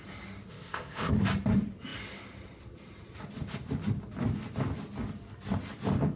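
A person shifting on an inflated exercise ball: two louder thumps about one and a half seconds in as the hands come down onto the ball, then a run of softer, irregular thumps and rubs.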